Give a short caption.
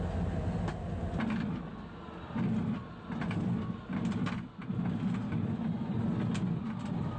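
Small seaplane's engine and propeller running with a steady low drone, heard mostly from inside the cabin.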